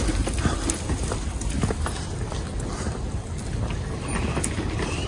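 Footsteps on stone paving, a run of irregular clicking steps over a steady low rumble.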